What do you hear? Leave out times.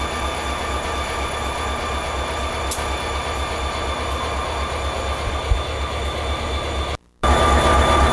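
Conrail freight train rolling past, its boxcar wheels on the rails giving steady high squealing tones over a rhythmic low rumble.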